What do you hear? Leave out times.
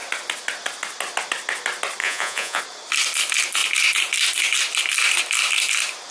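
Kitchen work sounds: scattered clicks.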